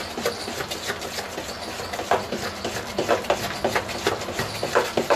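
Hand beating coarse-ground soaked moong dal batter in a steel bowl, giving irregular wet slaps and squelches a few times a second, some louder than others. The batter is being whipped in one direction to beat air into it.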